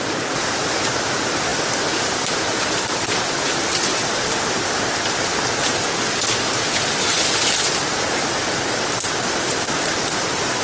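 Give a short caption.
Steady rush of a river or stream, with a dozen or so sharp snaps scattered through as dry twigs and branches are broken off by hand.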